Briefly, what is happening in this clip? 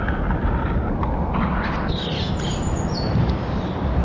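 Steady rushing noise of shallow river water around the camera.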